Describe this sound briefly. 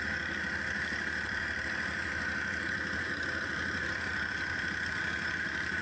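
Dune buggy engine running while driving on a rough dirt road, rising in pitch as it revs up a few times, with a steady high-pitched hum underneath.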